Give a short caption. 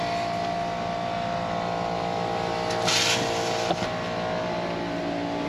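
Air compressor running steadily while it feeds compressed air into an RV's fresh-water lines to blow them out.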